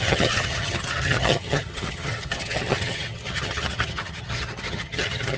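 Zip-top plastic bag with a bag of flour inside crinkling and rustling as it is handled and opened, in a run of irregular crackles.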